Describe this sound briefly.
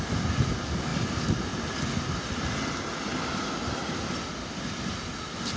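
Combined-transport freight train of container wagons rolling past.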